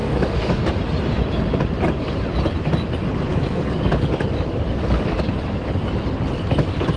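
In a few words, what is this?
train carriages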